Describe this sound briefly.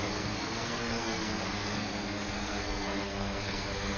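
Multirotor agricultural spraying drone hovering close by.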